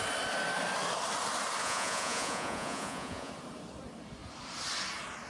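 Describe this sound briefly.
Radio-controlled model jet running at full power on its takeoff run: a rushing jet sound with a high whine that rises slightly.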